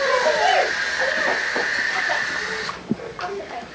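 Children's voices over a steady hiss that stops about three seconds in, followed by a quieter stretch with a few faint knocks.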